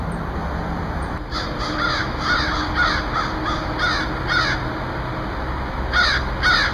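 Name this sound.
crow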